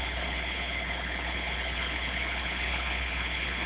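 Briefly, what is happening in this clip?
Compact soil-vacuum machine running steadily at full suction, drawing soil up a rigid suction tube and corrugated hose: a loud constant drone with a rush of air that does not change.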